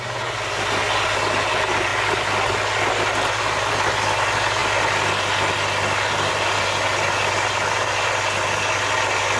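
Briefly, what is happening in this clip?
Electric egg washer running: wash water churning and bubbling around a wire basket of eggs over a steady motor hum.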